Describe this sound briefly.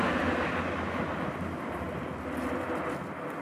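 Airbus A380's four Rolls-Royce Trent 900 turbofans rumbling as the jet climbs away.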